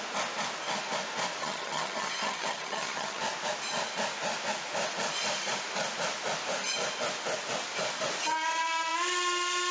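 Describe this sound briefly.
1907 Baldwin 0-6-0 steam locomotive working toward the listener.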